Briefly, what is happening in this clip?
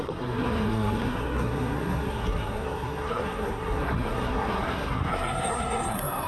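Alpine A110 sports car's turbocharged four-cylinder engine revving as it drifts in circles.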